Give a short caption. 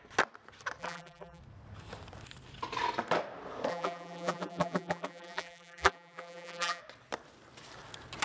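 Skateboard wheels rolling on asphalt and concrete, with many sharp clacks of the board popping, landing and slapping the ground.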